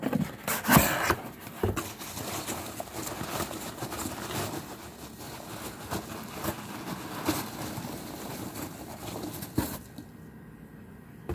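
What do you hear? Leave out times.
Cardboard shipping box being torn and pried open by hand.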